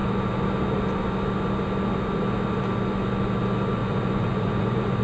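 Steady electrical hum with a constant hiss underneath, unchanging and without any distinct event.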